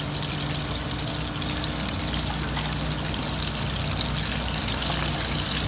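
Coated drumsticks frying in hot oil in a pan: a steady sizzle with fine crackling.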